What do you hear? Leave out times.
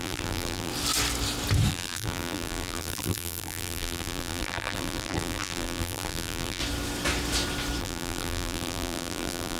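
Water running and dripping in a steel kitchen sink over a steady low machine hum.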